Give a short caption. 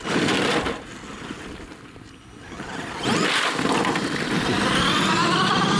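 Axial SMT10 electric RC monster truck driving on gravel: two bursts of tyres crunching over the stones as it accelerates.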